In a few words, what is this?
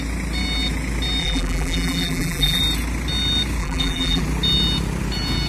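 reversing alarm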